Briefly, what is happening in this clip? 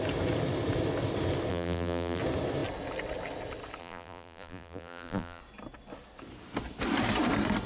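Small camping gas stove burning under an aluminium mess tin of bubbling udon broth.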